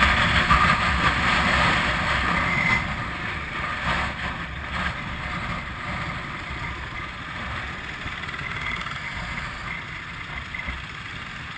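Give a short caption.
Dirt bike engine running under way on a loose gravel track.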